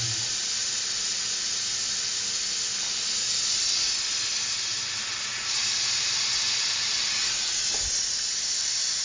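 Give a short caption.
Compressed-air hiss from a Fog Buster mist-coolant nozzle over a Tormach 440 CNC mill running as a 1/8-inch end mill opens up a hole in hardened S7 tool steel.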